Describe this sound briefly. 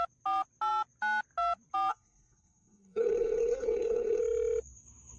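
Telephone keypad tones: about ten quick two-tone beeps in a steady rhythm as a number is dialed.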